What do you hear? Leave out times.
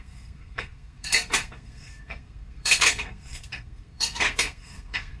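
Steel wrench clinking against the rear axle nut of a Honda CB150R as the nut is tightened.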